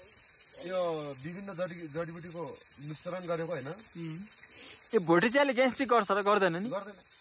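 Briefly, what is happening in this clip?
A steady, high-pitched insect chorus.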